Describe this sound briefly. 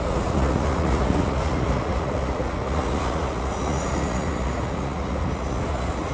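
Autorack freight cars rolling past, a steady rumble of steel wheels on rail.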